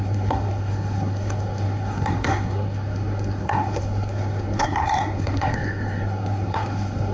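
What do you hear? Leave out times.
A metal spatula knocks and scrapes against a glass baking dish while a baked cheese-topped rice casserole is cut and lifted out. The taps come irregularly.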